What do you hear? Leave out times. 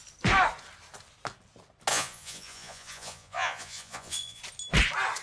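A jumble of loud knocks and crashes with short shouted voices between them.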